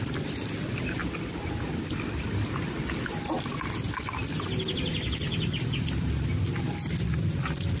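Water running from a garden hose onto a plastic toy truck held in the hand, splashing and trickling, with scattered clicks of the plastic and a short rapid ticking about halfway through.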